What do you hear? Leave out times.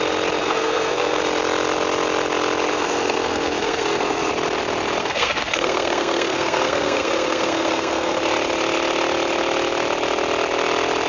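Racing kart engine running hard at high revs, heard from the onboard camera, its pitch dropping as the kart slows for corners and climbing again on the throttle.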